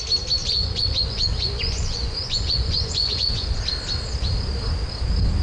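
Birds chirping: quick chirps that fall in pitch, several a second, over a thin high steady note, with a low rumble underneath.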